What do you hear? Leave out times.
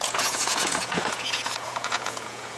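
Scattered light clicks, taps and rustles of handling noise at close range, with no steady rhythm.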